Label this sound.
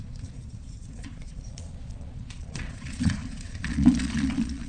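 gym chalk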